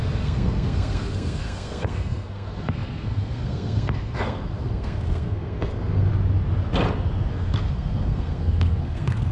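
Nike True Grip basketball bouncing on an outdoor asphalt court: a series of separate sharp bounces at irregular spacing, not a steady dribble. Under them runs a steady low rumble of city traffic.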